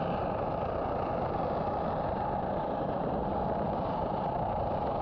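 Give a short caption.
High-pressure washer jet spraying underwater against a boat's hull fittings, heard through the water as a loud, steady rushing noise.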